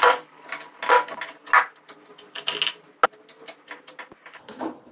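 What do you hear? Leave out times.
Irregular metallic clinks, taps and clatter of hand tools, bolts and engine covers being handled during teardown of a Honda CBR250 MC22 engine, with a couple of louder clattering bursts.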